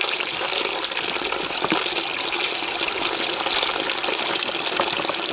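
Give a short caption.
Water pouring and splashing steadily, an unbroken rush with small splashes through it.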